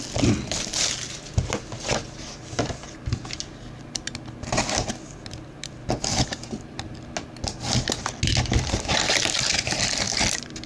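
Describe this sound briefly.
Plastic wrap crinkling and tearing as a sealed trading-card box is unwrapped and opened by hand, with scattered clicks of cardboard handling.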